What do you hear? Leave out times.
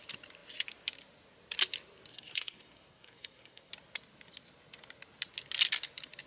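Clicks and light metallic rattling from the aluminium pole frame of a compact folding camp chair as it is taken apart and folded.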